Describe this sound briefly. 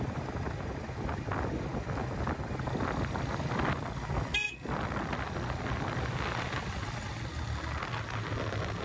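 Suzuki GS150 single-cylinder four-stroke motorcycle engine running steadily under way, with rushing noise over it and a vehicle horn tooting at times.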